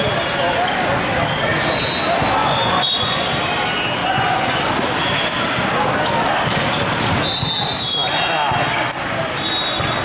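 Busy sports-hall din from many volleyball courts at once: overlapping voices and shouts, volleyballs being struck and bouncing, and short high-pitched squeaks coming and going, all echoing in a large hall.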